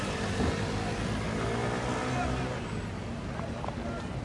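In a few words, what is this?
table knock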